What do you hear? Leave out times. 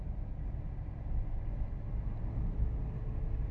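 Car driving on a highway, heard from inside the cabin: steady engine hum and tyre and road rumble.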